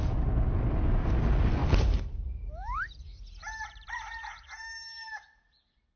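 A loud, harsh rumbling noise for about the first two seconds, cut off by a sharp crack. Then a rooster crows, a call of several notes with the last one held, which stops shortly before the end.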